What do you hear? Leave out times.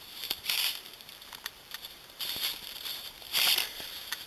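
Airsoft guns firing in several short rattling bursts of rapid shots, with a few single shots between.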